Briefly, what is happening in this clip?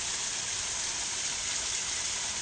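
Garden waterfall pouring steadily over rocks, a continuous rushing hiss of falling water.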